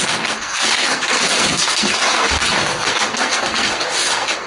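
Plastic snack-chip bag crinkling and rustling as it is handled and opened, an irregular dense crackle that thins out toward the end.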